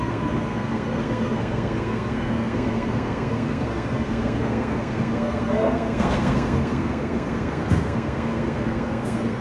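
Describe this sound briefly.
New York City subway L train car running along the track, heard from inside the car.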